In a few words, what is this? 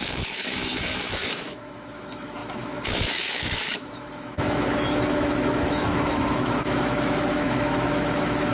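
power tool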